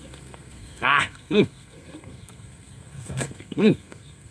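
Chicken calling in short clucks: four calls in two pairs, about two seconds apart.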